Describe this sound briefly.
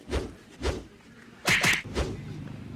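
Sharp hand slaps from a hand-slapping game, about eighteen of them in quick, uneven runs of two to four.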